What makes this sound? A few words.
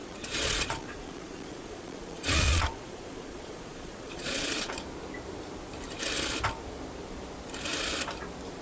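sewing machine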